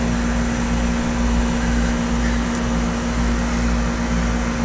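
Steady mechanical hum with a constant low tone, unchanging throughout.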